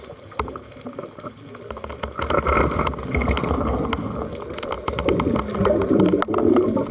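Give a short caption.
A scuba diver's regulator heard underwater: exhaled air bubbling out in repeated bursts over a steady murky underwater noise.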